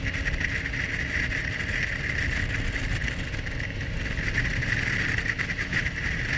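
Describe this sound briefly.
Jet boat running at speed: a steady engine drone mixed with the rush of water and spray around the hull.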